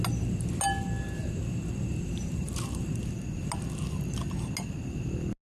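A metal spoon clinking against a bowl four times, the loudest about half a second in with a brief ring, over a steady high chirring of night insects. The sound drops out just before the end.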